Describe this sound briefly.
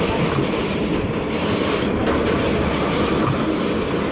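R68 subway train running through a tunnel, heard from inside the car: a steady, loud rumble of wheels on rail.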